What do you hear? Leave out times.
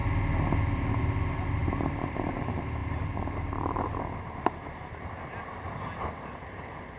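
Wind buffeting the microphone and water rushing and splashing along the hull of a sailboat under way.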